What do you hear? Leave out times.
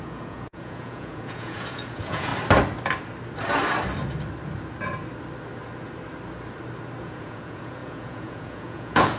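About five scattered metallic clunks and clinks of steel parts handled on a steel workbench: a rear axle shaft with its hub and the cut-off bearing pieces. A steady hum of shop background noise runs underneath.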